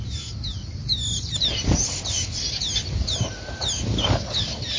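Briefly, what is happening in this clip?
White-eyes chirping at the nest: a near-continuous stream of short, high, downward-sliding chirps.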